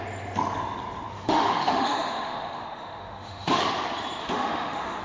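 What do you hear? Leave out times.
Frontenis rally.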